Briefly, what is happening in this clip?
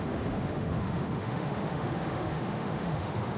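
Super Puma helicopter's twin turbine engines and main rotor running steadily in a hover, heard from inside the cabin: a steady rushing noise with a thin high whine above it.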